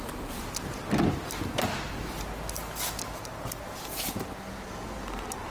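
Ford Focus car door being opened: a loud clunk from the latch about a second in, a second knock just after, then a few light clicks and taps.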